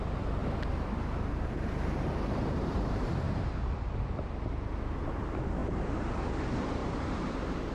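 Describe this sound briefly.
Ocean surf breaking and washing up a sandy beach: a steady rush of water that swells several times, with wind buffeting the microphone.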